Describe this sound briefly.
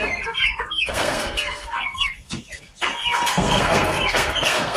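Several chickens clucking and calling.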